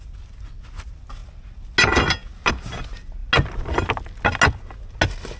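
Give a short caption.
Steel pry bar striking and levering stones in a rocky crevice: irregular sharp metallic clinks and knocks, some in quick clusters, with loose stones rattling.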